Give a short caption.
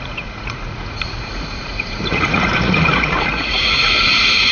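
Scuba diver breathing through a regulator underwater.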